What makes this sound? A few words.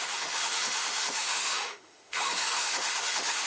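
engine cranking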